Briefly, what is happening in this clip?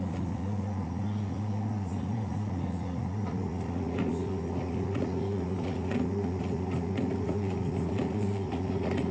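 Brandt 522 top-loading washing machine running, with a steady motor hum and its drum turning.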